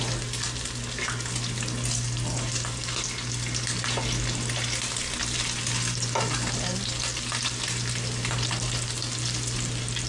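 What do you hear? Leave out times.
Bacon frying in a skillet: a steady sizzle with scattered sharp ticks and pops as the strips are turned, over a steady low hum. The bacon is nearly done.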